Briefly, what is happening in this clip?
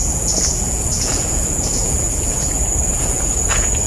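Tropical forest insects shrilling in a steady high-pitched drone.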